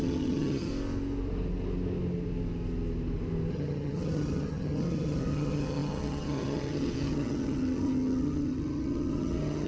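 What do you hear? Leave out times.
GM LFX 3.6-litre V6 in a swapped Mazda MX-5, heard from inside the cabin while driven hard on track: loud, its pitch climbing and falling as it is worked through the gears and corners.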